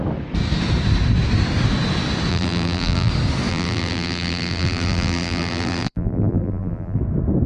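Boeing 757 jet engines running as the airliner taxis: a steady rumble topped by a high whine of several fan tones. About five and a half seconds in, the sound cuts abruptly to a duller, muffled jet rumble.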